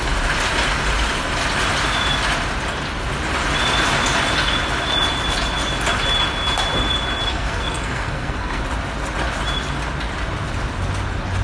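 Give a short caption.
Steady rain falling, an even hiss and patter, with a few light taps over it.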